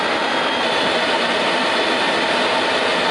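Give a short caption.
Steady cabin drone of an aircraft in flight, engine noise and rushing air heard from inside, with faint steady whining tones.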